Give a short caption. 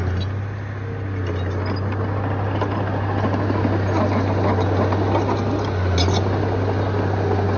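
Small crawler bulldozer's diesel engine running steadily under load as it pushes dirt and rock, with frequent short clanks and scrapes over the low engine hum.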